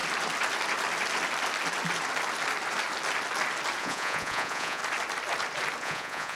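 Audience applauding, a dense, steady mass of clapping from a large room full of people.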